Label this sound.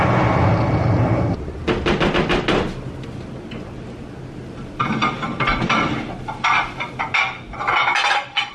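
sizzling steak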